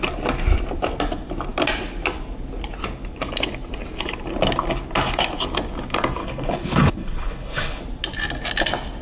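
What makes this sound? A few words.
wall switch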